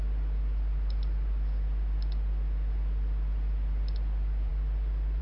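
Three computer mouse clicks, each a quick double tick of button press and release, spread over a few seconds, over a steady low hum.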